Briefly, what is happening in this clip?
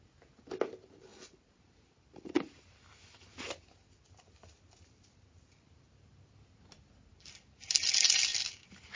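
Hands working slime in a glass tray.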